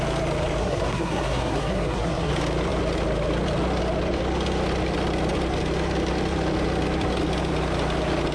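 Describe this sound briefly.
A go-kart's Predator 212cc single-cylinder four-stroke engine running at a steady high speed, heard from the driver's seat as the kart drives on grass and dirt. The pitch stays nearly constant throughout.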